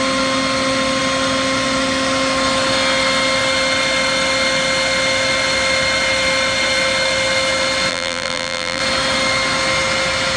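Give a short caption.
MultiCam A-Series CNC router's 3 hp Colombo spindle running at speed while its 3/16-inch router bit cuts 1/2-inch MDF: a steady whine over a rushing noise. Several times its tones drop out and come back as the cut goes on.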